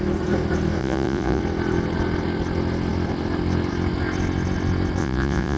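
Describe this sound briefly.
Motorcycle engine running at a steady cruising speed, with wind and road noise.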